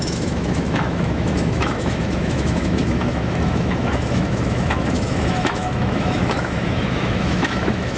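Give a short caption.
Diesel locomotive engine running steadily.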